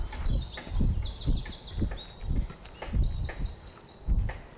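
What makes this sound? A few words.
meat mixing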